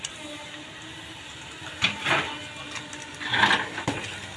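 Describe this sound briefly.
Caterpillar 307 mini excavator digging soil: the engine and hydraulics run under load with a steady whine that comes and goes as the arm works, and repeated short scraping noises from the bucket in the dirt.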